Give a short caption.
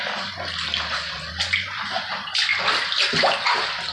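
Flood water splashing and trickling.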